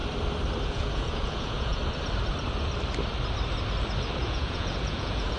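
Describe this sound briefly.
Steady rumbling wind noise on the microphone, with an even outdoor hiss and a few faint ticks.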